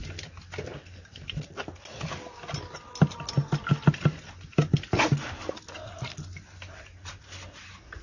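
A farm dog's sounds among scattered clicks and low knocks, with a short thin tone about two and a half seconds in.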